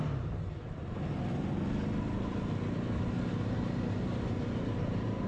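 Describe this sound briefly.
Engine of a homemade three-wheeled all-terrain motorcycle running under way with two riders aboard.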